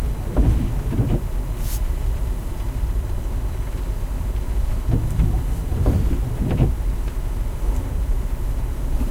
Inside driving car in rain city stop n go
Field recording from inside the car of me driving in the city on different types of road (cobblestone, asphalt), You can hear the blinker/indicator often, I had to stop and accelerate a few times.
car, city, driving, field, inside, noise, raining, street, traffic, windshield, wiper